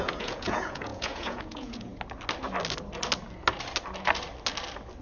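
Dominoes clicking and clacking against each other and the wooden table as they are handled and set down, in a quick, irregular series of sharp clicks.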